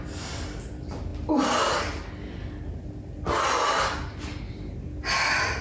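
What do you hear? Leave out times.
A woman breathing hard during a strenuous workout.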